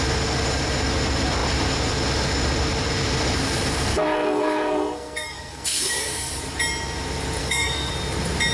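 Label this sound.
diesel locomotive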